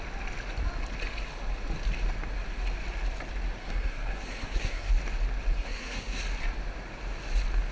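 Rushing whitewater of a river rapid around an inflatable raft, with wind buffeting the microphone and a few sharper splashes.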